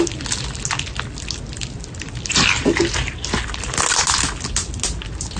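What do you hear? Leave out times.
Pink slime mixed with foam beads, pressed and folded by hand, making irregular sharp pops and crackles.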